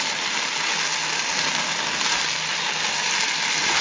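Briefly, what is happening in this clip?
Smoked salmon, green onion and cream cheese sizzling in a nonstick frying pan while being stirred with a silicone spatula.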